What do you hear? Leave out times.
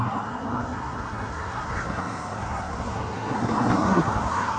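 Road traffic rushing by.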